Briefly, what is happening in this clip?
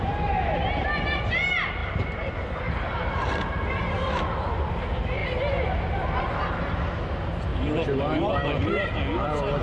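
Scattered shouts from players and spectators echoing in a large indoor sports dome, over a steady low rumble, with a few sharp thumps.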